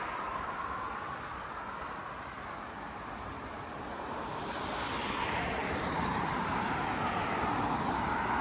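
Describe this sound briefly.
Street traffic.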